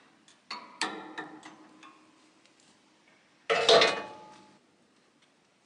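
Metal clicks and clinks from the steel parts of a Woodland Mills HM126 band sawmill being worked by hand, each with a short ring. About four seconds in, one loud metallic clank rings out for about a second.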